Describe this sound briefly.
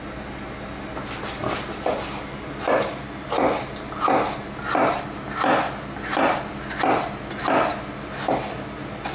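Large kitchen knife slicing and dicing a yellow bell pepper on a bamboo cutting board.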